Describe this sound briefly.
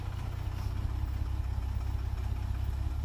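Diesel engines of a loaded dump truck and a small crawler bulldozer running steadily.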